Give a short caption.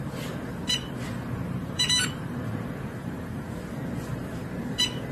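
Industrial HMI touchscreen panel giving a short high key beep each time a finger taps it: about eight beeps at irregular intervals, over a low steady hum.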